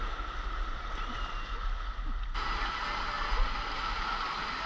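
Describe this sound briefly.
Steady rush of water along a water slide during a ride, with a heavy low rumble on the microphone.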